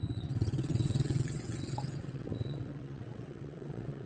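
Motor scooter engine passing close, loudest about a second in and then fading, with other scooter traffic running steadily behind it. A short high beep repeats a little faster than once a second through the first half.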